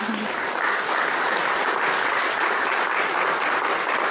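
Audience applauding: many hands clapping together, starting abruptly and holding steady.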